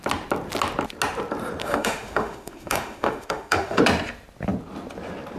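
Pliers' metal jaws clicking and tapping irregularly on a stainless steel nut and bolt as the nut is turned and the pliers re-grip, tightening the bolt that sets a kayak rudder's swing tension. The sharpest tap comes right at the start, and the tapping eases off near the end.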